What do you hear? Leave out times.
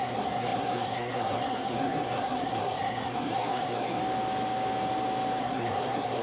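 Jet-Tech commercial undercounter dishwasher draining its wash tank: a steady rushing hum with one constant tone running through it, unchanging.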